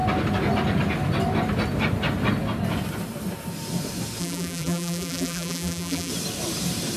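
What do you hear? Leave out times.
Narrow-gauge steam locomotive working, its exhaust beating at a quick, even rhythm.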